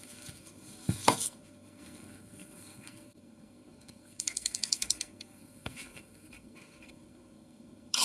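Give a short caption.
Handling noises from a Honda Fit plastic stick ignition coil being taken apart by hand, with its rubber boot and spring and a thin wire probe.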